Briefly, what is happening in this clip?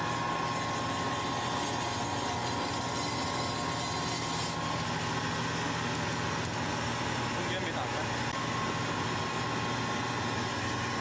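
Cocoa powder grinding mill running steadily with a high whine over a low hum as cocoa cake is fed in and ground.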